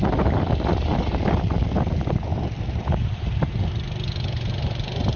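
ATV quad engine running under throttle as the quad spins and slides on loose dirt, with scattered short ticks through it.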